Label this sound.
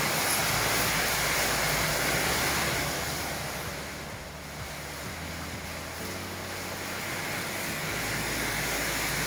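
rain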